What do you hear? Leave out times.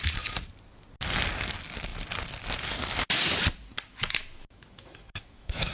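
Packaging crinkled and torn close to the microphone: the plastic film around frozen green jello and a paper sleeve on wooden chopsticks. It comes as a run of rustling bursts.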